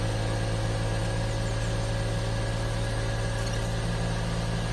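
1992 Daihatsu Hijet Climber mini-truck's small three-cylinder engine idling steadily, heard from inside the cab.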